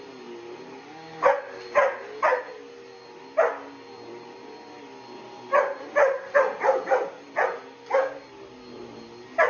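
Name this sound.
dog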